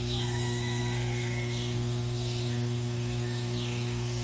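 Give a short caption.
Small birds chirping on and off over a steady low hum and a constant high-pitched whine.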